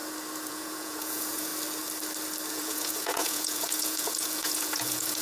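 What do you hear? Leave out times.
Batter-dipped pieces of Japanese long green onion (naga-negi) deep-frying in hot oil in a frying pan.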